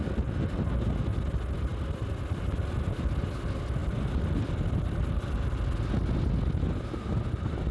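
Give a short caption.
Moto Morini X-Cape 650's parallel-twin engine running steadily as the bike cruises, mixed with heavy wind rumble on the microphone.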